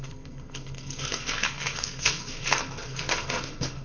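A trading-card pack wrapper being torn open and crinkled by hand: a quick run of short crackles and rips, loudest about two seconds in, over a faint steady low hum.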